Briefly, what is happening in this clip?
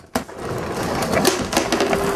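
An upright vacuum cleaner switched on: a few knocks.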